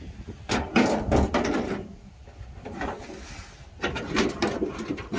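Ford Mustang's sheet-metal front fender being worked free of the car body by hand, scraping and clunking in several rough bursts.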